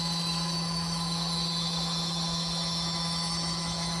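CNC router spindle fitted with an angle head for horizontal side drilling, running steadily: a constant low hum under a high-pitched whine.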